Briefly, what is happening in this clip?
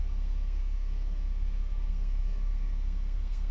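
Inside a diesel railcar: the rumble of wheels on rail as the train slows.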